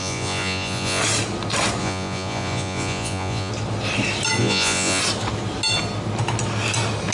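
Eating sounds from soy-braised pork bone: scattered clicks and clinks of chopsticks against the bone and plate, with mouth noises of biting and sucking the soft meat off the bone.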